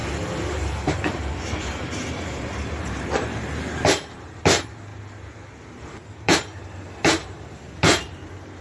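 A steady low hum, then in the second half about five sharp metallic knocks at uneven intervals, each ringing briefly. They come from a car drive shaft held upright and knocked down on a steel workbench to drive its CV joint onto the shaft splines.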